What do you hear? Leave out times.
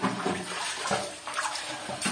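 Shallow muddy water splashing and sloshing in uneven surges as a person wades and moves his hands through it.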